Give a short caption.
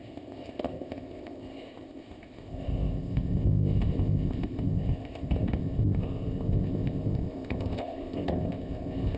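Mountain bike ridden over a sandy dirt track, heard through a handlebar-mounted action camera: rough, uneven wind rumble and rattling from the bike and tyres on the ground.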